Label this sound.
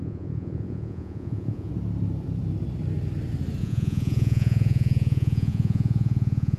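motorcycle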